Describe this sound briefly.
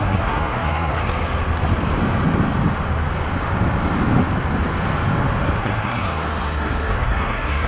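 Diesel engines of John Deere 9330 four-wheel-drive tractors running steadily as they pull earth scrapers across a field.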